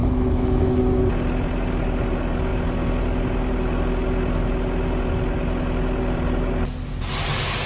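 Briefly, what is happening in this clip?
Kubota skid steer loader's diesel engine running through a series of short cuts.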